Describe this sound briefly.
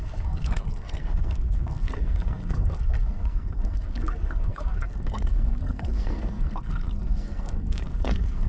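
Kayak moving through choppy lake water: small splashes and drips of water against the hull and paddle over a steady low rumble.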